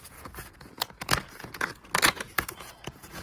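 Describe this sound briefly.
Cardboard advent calendar door being picked and torn open by fingernails, with the thin plastic treat tray behind it crinkling.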